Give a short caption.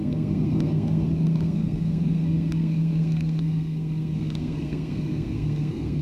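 Cabin noise inside a Boeing 737 taxiing: a steady low rumble of the engines at taxi power and the aircraft rolling.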